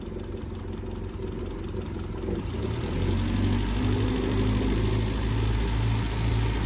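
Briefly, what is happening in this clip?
Land Rover Series 3's 2.25-litre four-cylinder petrol engine ticking over smoothly, running on fresh fuel after a couple of years standing.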